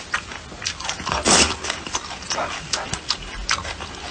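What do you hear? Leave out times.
Close-up mouth sounds of someone chewing raw red chilli pepper: a scatter of short, wet clicks and crunches.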